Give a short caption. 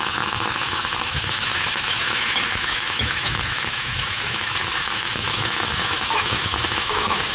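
Fresh curry leaves, coriander and chillies dropped into hot ghee, sizzling loudly at once as the tempering for curd rice fries.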